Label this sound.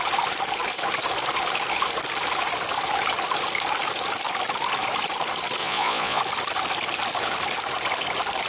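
stream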